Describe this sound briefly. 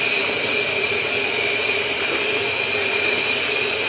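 Popcorn kernels sizzling in hot oil in a large steel kettle corn kettle over a propane flame, stirred with a wooden paddle, over a steady hum from the burner.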